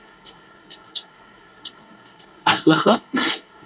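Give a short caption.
Close-miked eating mouth sounds: scattered small lip and tongue smacks.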